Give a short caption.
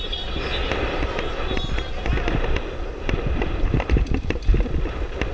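Dirt bike engine running at low speed with a rapid, crackly popping, heard close up from the handlebars.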